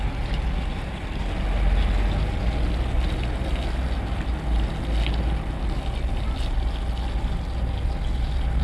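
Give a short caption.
Water from a garden hose splashing onto a soaked pile rug, over a steady low mechanical hum.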